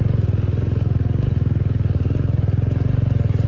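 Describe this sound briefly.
Motorcycle engine running as it is ridden off-road.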